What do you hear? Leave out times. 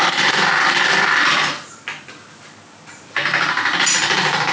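Hand-cranked pasta machine rattling as its rollers are turned, in three runs of cranking with short pauses between. The dough sheet is being passed through the rollers at the widest setting.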